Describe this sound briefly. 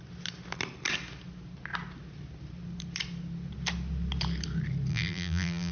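Plastic lid of a store-bought slime cup being pried off.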